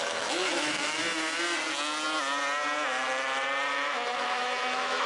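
Drag-racing ATV engine launching at full throttle. Its pitch climbs and drops back at three upshifts, about one and a half, two and a half and three and a half seconds in.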